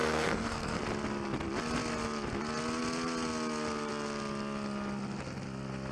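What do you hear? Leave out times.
2004 Suzuki SV650's 645 cc V-twin through a Delkevic aftermarket exhaust, ridden hard on track: the revs fall in steps as the bike brakes and shifts down.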